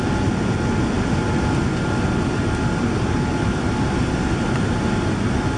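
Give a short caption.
Cabin noise of a Boeing 787-9 Dreamliner in its climb after takeoff, heard from a window seat by the wing: a steady deep roar of engines and airflow, with two faint steady whining tones over it.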